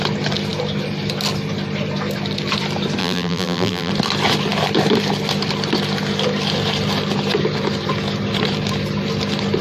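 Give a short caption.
Steady hum and bubbling of an aquarium air line, with scattered snips, crinkles and rustles as scissors cut and hands tear open a paper-wrapped parcel.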